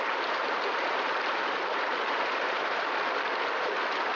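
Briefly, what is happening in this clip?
Small forest stream running steadily, its water rushing through a tangle of fallen branches and logs.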